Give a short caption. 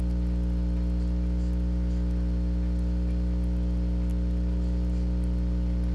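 Steady electrical mains hum with a stack of overtones and a faint hiss, unchanging throughout.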